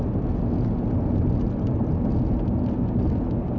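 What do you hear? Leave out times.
Car driving along a highway: a steady engine hum under heavy road and wind noise.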